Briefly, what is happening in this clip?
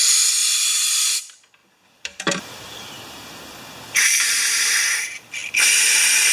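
A compressed-air blow gun gives a quick run of short hissing blasts through a plugged Tecumseh carburetor body, clearing its blocked passages. Longer steady hisses of air and aerosol carburetor cleaner being sprayed into it follow.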